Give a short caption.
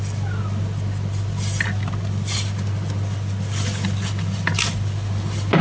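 Handling of a Zippo electric dual-plasma arc lighter insert: scattered light clicks and taps.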